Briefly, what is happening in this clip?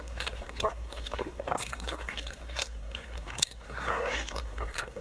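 Close-miked eating sounds: a person biting and chewing a sauce-dipped piece of food, a dense run of short, sharp mouth clicks and wet smacks.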